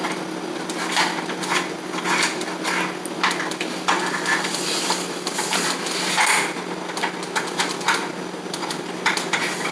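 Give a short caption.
Irregular light clicks and knocks as a horizontal slat blind's headrail and slats are handled and pushed into the mounting brackets.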